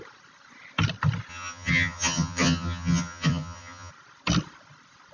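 Typing on a computer keyboard: about a dozen separate keystrokes at an uneven pace, with a pause of about a second before one last keystroke near the end.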